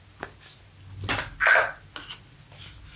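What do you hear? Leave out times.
Small plastic toys handled by hand: scattered sharp clicks and taps in short clusters, with quiet between.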